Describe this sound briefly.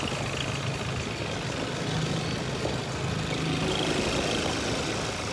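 Motorcycle-and-sidecar engine running while riding along the road, with wind rushing over the microphone.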